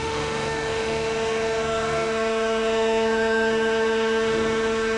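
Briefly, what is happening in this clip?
Hydraulic cardboard baler running: its electric motor and hydraulic pump give a steady hum with a whine.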